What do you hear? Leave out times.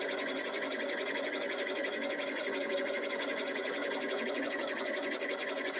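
A few clicks and knocks as the stone holder is fitted to a Ruixin Pro RX 008 guided knife sharpener.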